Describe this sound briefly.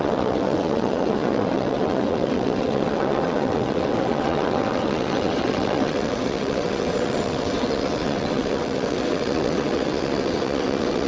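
Steel roller coaster train (Oblivion, a Bolliger & Mabillard dive coaster) running along its track: a steady rolling rumble.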